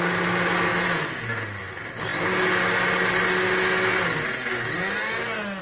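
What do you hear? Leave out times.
Electric mixer grinder grinding boiled raw mango pulp with sugar into a thick paste. The motor runs in several bursts, its pitch sagging and climbing again between them.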